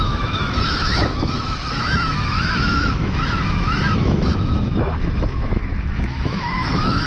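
Stark Varg electric dirt bike's motor whining while ridden, the thin whine rising and falling over and over with the throttle, over heavy wind rumble.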